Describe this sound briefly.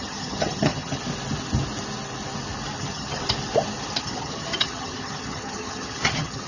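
Vegetables sizzling as they stir-fry in a metal pan, with a steel ladle scraping and clinking against the pan as they are stirred.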